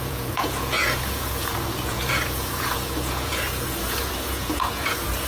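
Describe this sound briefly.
Peanuts deep-frying in hot oil in a kadai with a steady sizzle, stirred with a perforated metal skimmer that gives occasional sharp taps against the pan.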